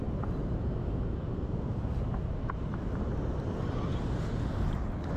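Steady rushing noise of wind buffeting the microphone over the flow of spillway water.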